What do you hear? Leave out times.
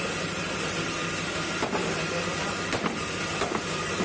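A few sharp chops of a broad butcher's knife cutting beef on a round wooden log block, spaced irregularly, over a steady background hum and rumble like a running engine or traffic.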